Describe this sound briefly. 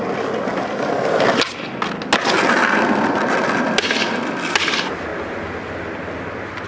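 Skateboard wheels rolling on concrete and paving, broken by many sharp cracks and clacks of the board popping off the ground and landing.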